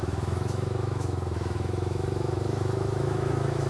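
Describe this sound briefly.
Single-cylinder motorcycle engine running steadily at low revs under way, its exhaust pulsing evenly.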